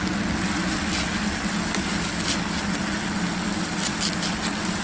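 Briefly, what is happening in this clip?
Ground meat sizzling in a frying pan, a steady hiss dotted with small crackling pops and a few sharper clicks.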